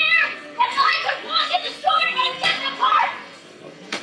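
A woman shouting in a high-pitched voice, the words hard to make out, tailing off near the end.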